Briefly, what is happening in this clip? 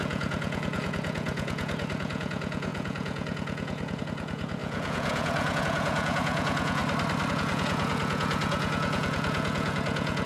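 Single-cylinder diesel engine of a Kubota RT140 two-wheel walking tractor running steadily under load while it pulls a plough through wet mud: a fast, even chugging.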